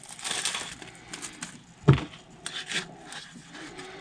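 Handling noises of a knife being unpacked: faint rustling of its packaging and small clicks, with one louder knock about two seconds in.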